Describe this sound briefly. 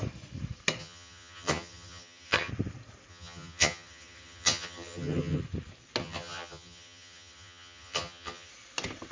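Wooden spoon stirring and turning chunks of pork (chicharrón) in a hot stainless steel pot, with irregular clicks and knocks of the spoon against the pot and the pieces shuffling over one another.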